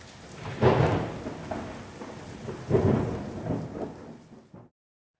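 Thunder rumbling over rain, with two loud rolls, about half a second in and about two and a half seconds in, cutting off suddenly about four and a half seconds in.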